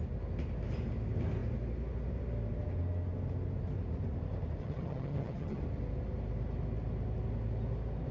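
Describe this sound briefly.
Scania DC09 five-cylinder diesel of a Scania N230UD double-decker bus running under way, heard from inside the passenger saloon as a steady low drone with road noise.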